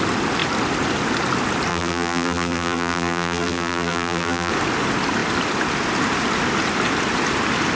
Valley with streamlets. Winds roaring above.